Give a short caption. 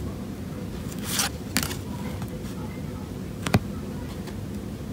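Pokémon trading cards being slid and flipped in the hand: a few faint clicks and short rustles, over a low steady hum.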